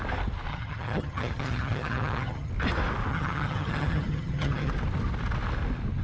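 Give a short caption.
Mountain bike being ridden on a dirt trail: a steady wind rumble on the microphone over tyre noise, with scattered knocks and rattles from the bike.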